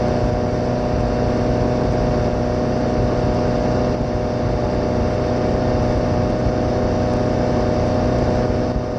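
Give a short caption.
Glastron 1700 bowrider's engine running steadily under way, with wind and water noise.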